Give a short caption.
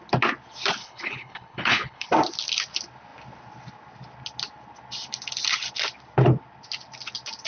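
Hands opening small cardboard trading-card boxes and handling the cards: an irregular run of sharp taps, clicks and short rustles, with a few heavier knocks against the table.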